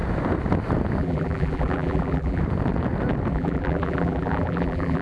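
Wind buffeting the microphone of a camera on a moving bicycle, a steady low rumble, with bicycle tyres rolling over a gravel towpath and small knocks and rattles from the ride.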